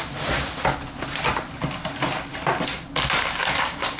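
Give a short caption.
A 2014-15 Upper Deck Black Diamond hockey card box being cut open and emptied: shrink-wrap and foil packs crinkle and rustle, and cardboard and packs click against a glass counter in many short, irregular bursts.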